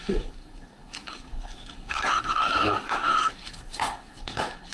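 A plastic Wahoo Tickr heart-rate monitor pod being handled and pressed onto its rubber chest strap. There is about a second and a half of rubbing and scraping with a thin squeak in it, then a few sharp clicks.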